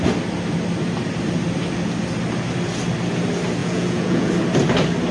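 Steady low hum of shop refrigeration, with a click about half a second in and a louder knock near the end as a glass-door display cooler is pulled open.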